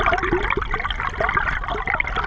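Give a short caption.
Fast-flowing stream water heard underwater.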